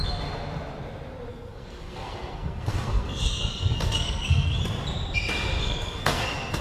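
Badminton doubles rally: sharp racket hits on the shuttlecock, with shoes squeaking and feet thudding on a wooden sports-hall floor. The hits and squeaks come thicker and faster from about two seconds in.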